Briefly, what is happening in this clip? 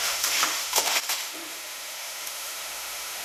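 Cockles in their shells frying with sliced red onion in a nonstick pan, sizzling steadily.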